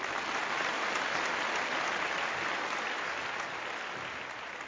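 Applause: a crowd clapping steadily, slowly fading out toward the end.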